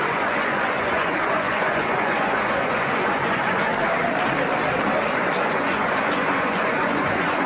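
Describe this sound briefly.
Theatre audience applauding steadily, with a few voices mixed in.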